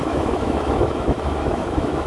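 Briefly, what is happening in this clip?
Engine of a road vehicle running steadily while it drives slowly along a road, with a low hum and road noise.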